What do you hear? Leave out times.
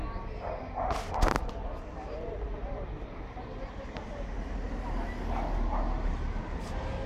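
Indistinct, distant voices over a steady low rumble of arcade and street background.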